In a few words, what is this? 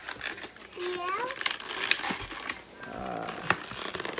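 child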